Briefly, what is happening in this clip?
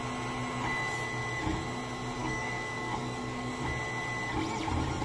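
Creality Ender 3 3D printer laying down a first-layer test square. Its stepper motors whine in short, evenly repeated tones as the nozzle moves back and forth, over a steady hum.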